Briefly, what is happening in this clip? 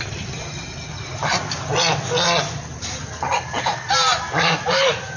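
Domestic white geese honking.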